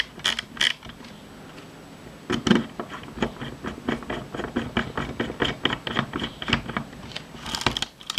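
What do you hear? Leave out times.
Irregular small metallic clicks and taps from the parts of a Kodak Retina Ia camera's top-plate mechanism as they are handled and fitted.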